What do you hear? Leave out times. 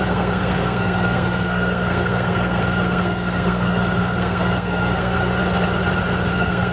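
Pneumatic rock-drilling rigs running steadily on a slope: a constant low drone with a steady higher tone above it and a wash of air and machine noise, unchanging throughout.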